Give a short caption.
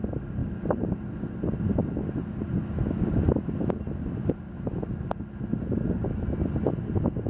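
Diesel engines of the Seastreak Commodore high-speed ferry running under way as it heads out, a steady low drone, with wind buffeting the microphone in gusts.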